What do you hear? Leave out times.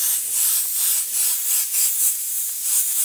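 Iwata HP-CS Eclipse airbrush spraying paint: a steady hiss of air through the nozzle, its level rising and falling slightly.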